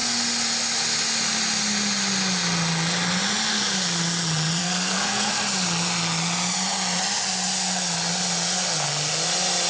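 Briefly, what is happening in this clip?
Turbocharged diesel engine of an International Harvester Limited Pro Stock pulling tractor running flat out under load on the pull.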